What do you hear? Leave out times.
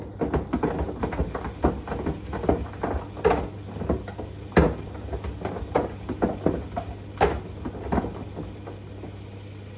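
Front-loading washing machine drum tumbling with an iPhone 11 inside, the phone knocking and clattering against the drum in irregular clunks.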